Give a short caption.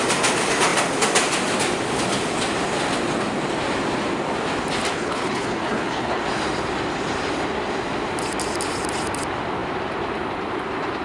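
A train of R42 subway cars passes at speed on elevated track without stopping: a loud steady rumble with a rapid clatter of wheels over rail joints.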